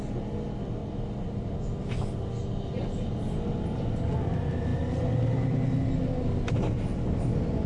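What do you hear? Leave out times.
Inside a MAN NL313F CNG city bus as it pulls away.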